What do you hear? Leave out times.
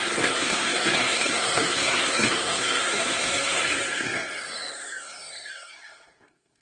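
Electric hand mixer whisking a thin egg, sugar, butter and milk batter in a bowl, running steadily.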